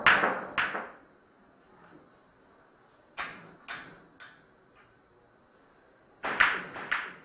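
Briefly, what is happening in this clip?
Billiard balls knocking on a pocketless carom table.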